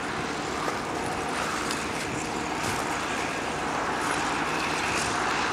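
Track Marshall crawler tractor's diesel engine running steadily under load as it pulls a plough, heard as an even distant drone.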